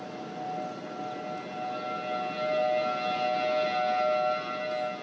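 Federal Signal Thunderbolt outdoor warning siren sounding a steady two-note tone. It swells louder from about halfway through and eases off near the end as the rotating horn sweeps past, with wind noise underneath.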